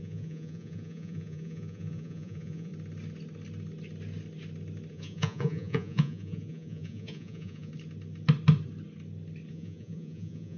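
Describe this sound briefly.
Scattered knocks and clatters of cooking utensils against large metal pots: a wooden spoon on an aluminium pot and its lid being handled.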